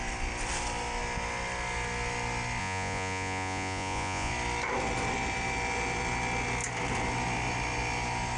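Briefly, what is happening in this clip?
1989 Lennox heat pump outdoor unit running, its compressor and condenser fan giving a steady hum with a pitched drone.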